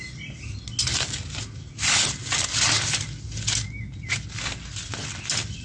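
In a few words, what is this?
net fabric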